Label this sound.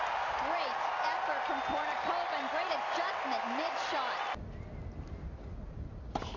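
tennis rally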